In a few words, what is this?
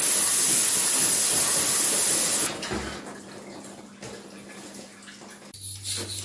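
hose spray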